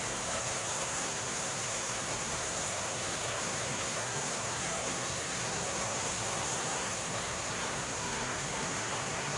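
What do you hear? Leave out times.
Waterfall and the rocky stream below it rushing steadily: an even, unbroken noise of falling and tumbling water.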